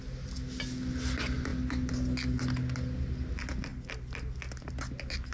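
An irregular run of light clicks and taps from small hard objects being handled, thickest past the middle, over a low steady hum.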